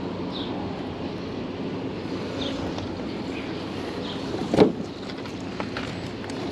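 Steady low motor hum, with a single sharp thump about four and a half seconds in.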